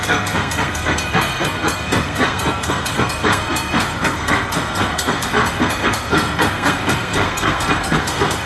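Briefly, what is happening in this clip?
CNJ 113, a 0-6-0 anthracite-burning steam locomotive, working with a rhythmic beat over a steady hiss of steam.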